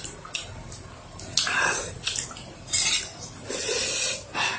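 A ladle and spoons clinking on a metal pan and bowls as noodle soup is served and eaten, with broth dripping and splashing. The sound comes as scattered short clicks and brief splashes.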